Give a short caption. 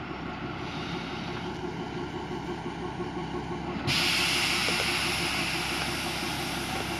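Narrow-gauge ZDM-5 diesel locomotive and its coaches running past, a steady engine and wheel rumble on the track.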